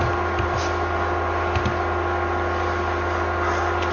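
Steady electrical hum and room noise, with a few faint low thumps in the first second and another about two seconds in.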